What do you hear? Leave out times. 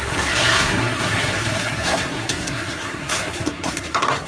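Metal tongs scraping and clinking against a wire grill and the charcoal beneath it.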